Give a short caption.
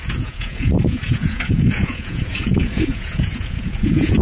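Handheld phone microphone moving outdoors, picking up irregular low rumbling from wind and handling, with a few light rattling clicks and a faint steady high hiss.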